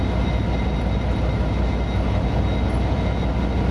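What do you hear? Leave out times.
Old Malaxa 1000 diesel railcar under way, heard from inside its driver's cab: a steady drone of the running diesel engine mixed with wheel and rail noise, unchanging throughout.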